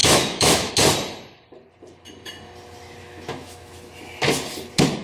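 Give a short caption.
Hammer striking a steel punch to drive the outer oil seal out of a Toyota Land Cruiser front differential housing.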